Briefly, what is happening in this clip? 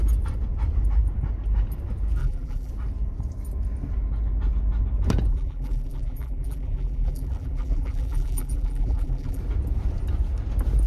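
Steady low rumble of an off-road vehicle on the move, with panting breaths over it.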